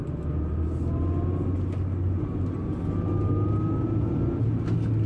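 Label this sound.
car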